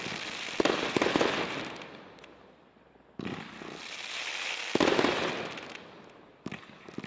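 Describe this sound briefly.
Brothers Pyrotechnics 'The Program', a 30-shot 500 g consumer firework cake, firing its shots in quick succession.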